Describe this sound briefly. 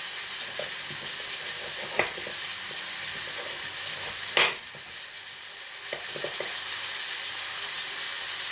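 Beef frying in olive oil in a frying pan: a steady sizzle, with a few sharp knocks of a utensil against the pan.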